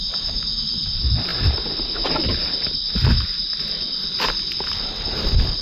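Steady high-pitched insect chorus, with a few footsteps and rustles underneath.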